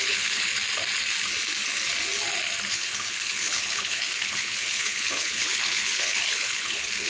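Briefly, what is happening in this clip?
Chopped shallots sizzling in hot oil in a nonstick frying pan as they are stirred with a wooden spatula, with a few sharp crackles and a steady hiss that slowly softens.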